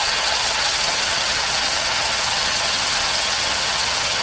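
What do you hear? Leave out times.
A steady tone and a click.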